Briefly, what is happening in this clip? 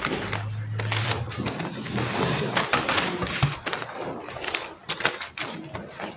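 Paper sheets rustling and crinkling as they are handled, with scattered small clicks and knocks.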